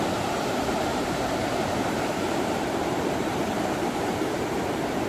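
Ocean surf breaking and washing ashore, a steady rushing noise with no single crash standing out.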